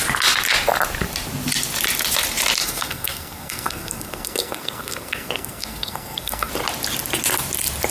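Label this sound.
chewing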